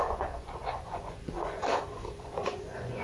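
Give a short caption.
Small plastic Playmobil pieces being handled and set down on a hard floor: scattered light clicks and knocks, with a few longer, noisier handling sounds.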